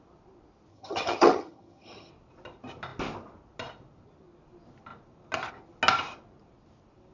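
Metal spoon scraping and clanking against a stainless steel frying pan as pork and vegetables are stirred, in several separate strokes; the loudest come about one and a half seconds in and again about six seconds in.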